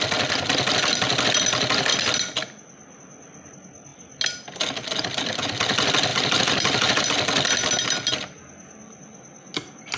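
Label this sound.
sewing machine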